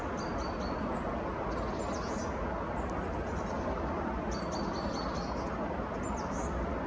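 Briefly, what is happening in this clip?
Small birds chirping and calling high up in short phrases, some as quick runs of repeated notes, over a steady rushing noise that is louder than the birds.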